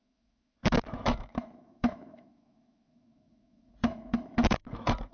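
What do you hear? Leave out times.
Volleys of shotgun blasts from several waterfowl hunters firing at ducks: a single shot.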